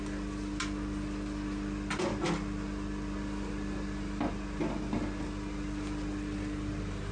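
Freezer running with a steady electrical hum, with several short knocks and clunks as things are set inside it; the loudest is a double clunk about two seconds in.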